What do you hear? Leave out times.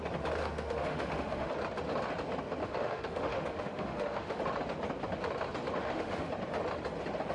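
Passenger coaches of a Bangladesh Railway intercity train rolling past, a steady rumble with a rapid, continuous clatter of wheels over the rail joints.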